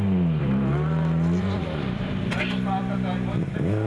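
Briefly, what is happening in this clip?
A Ford Focus RS WRC rally car's turbocharged four-cylinder engine revving hard, its pitch climbing and dropping again and again through gear changes and lifts, with tyres squealing as the car slides through tight turns.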